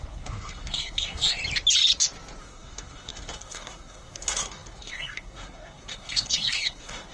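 Several budgerigars chirping in short, scattered bursts, loudest about one and a half seconds in.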